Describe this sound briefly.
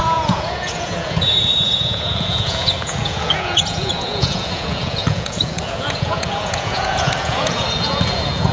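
Din of an indoor volleyball hall during a rally: sharp ball hits and bounces and a steady chatter of voices.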